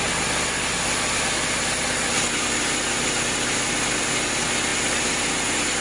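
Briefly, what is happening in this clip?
Band sawmill cutting through a large mahogany log on its carriage: a loud, steady machine noise with a constant high whine.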